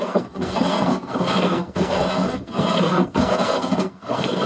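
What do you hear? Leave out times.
Metal hand plane taking rapid, repeated cutting strokes along a rough wooden beam, a run of rasping shavings.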